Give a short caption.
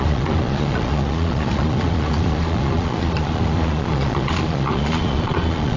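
Scattered small clicks and taps of a screwdriver and screws on the housing of a sharpy moving-head light as its cover screws are taken out, over a steady low hum.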